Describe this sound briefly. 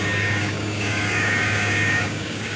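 A power tool working on the engine block.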